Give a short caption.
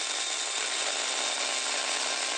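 Milwaukee M12 cordless oscillating multi-tool with a Bosch carbide plunge blade, cutting into a rusted-in exhaust pipe remnant in a Honda ATC70 cylinder head's exhaust port.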